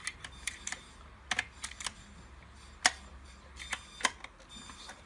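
Scattered light clicks and taps of a small screwdriver against the metal case and hex screw of a FUMA FA-560 automatic screw feeder as it is worked into the hopper-door screw, with the sharpest tap a little past the middle.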